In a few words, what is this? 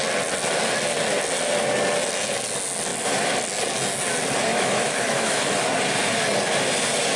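motorcycle engines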